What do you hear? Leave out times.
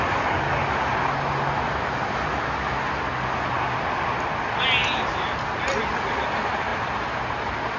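Steady freeway traffic noise, a continuous wash of passing cars and trucks with a low hum underneath.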